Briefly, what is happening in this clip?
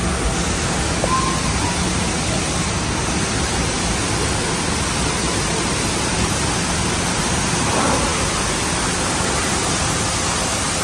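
Steady rushing noise of falling water, even and unbroken.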